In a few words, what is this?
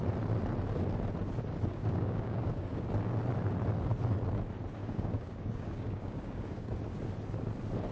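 wind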